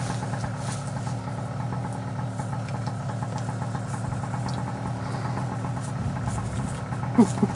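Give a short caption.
A small engine runs steadily at idle.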